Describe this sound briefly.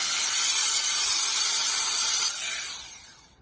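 Angle grinder cutting a coping stone.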